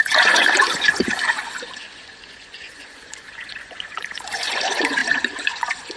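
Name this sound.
aquarium water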